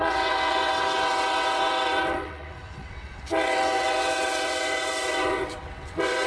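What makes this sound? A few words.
train horn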